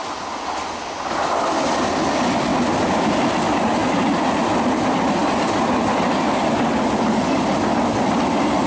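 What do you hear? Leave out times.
Electric multiple unit (EMU) suburban train passing close by, a loud steady noise of wheels and carriages on the rails.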